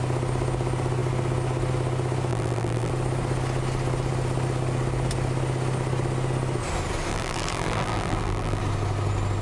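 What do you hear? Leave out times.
A lorry's V8 diesel engine drones steadily at motorway speed.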